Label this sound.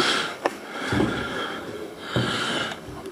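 breathing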